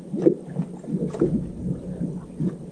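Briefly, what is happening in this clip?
Small waves lapping and gurgling against a bass boat's hull in short, irregular slaps.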